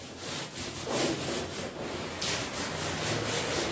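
Handheld whiteboard eraser wiping marker off a whiteboard in quick, repeated back-and-forth strokes: a faint rhythmic rubbing.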